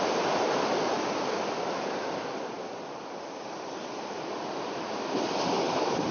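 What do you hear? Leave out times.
Ocean surf breaking and washing up a beach.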